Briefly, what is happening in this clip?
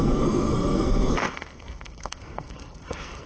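A camp stove burner hissing steadily under a pan of boiling water.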